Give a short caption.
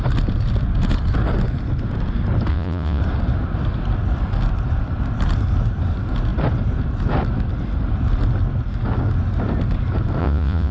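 Wind buffeting the microphone of a handlebar camera on a road bike at about 25 mph, over a steady rumble of tyres on rough asphalt. Frequent small knocks and rattles come from the bike over bumps in the road.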